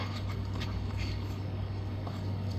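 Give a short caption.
Metal spoon stirring thick flour-and-yogurt batter in a glass dish: soft scraping with a few sharp clinks of the spoon against the glass.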